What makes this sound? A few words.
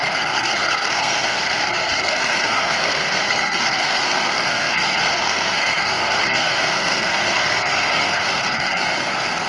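firework fountain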